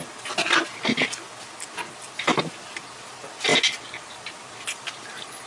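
Hand-handling sounds as thread sealing tape is worked onto a CO2 regulator's fitting and a solenoid valve is fitted to it: a few short, sharp rustles and clicks in the first four seconds, then only faint ticks.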